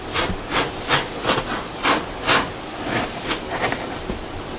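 A cat scratching and digging in fine cat litter with its paws: a run of short, raspy scratches, about two a second, that stop about four seconds in.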